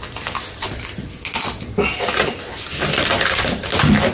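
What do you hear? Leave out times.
Hands crinkling and rustling white packing wrap while handling a cardboard box, in irregular bursts of crackles and small taps.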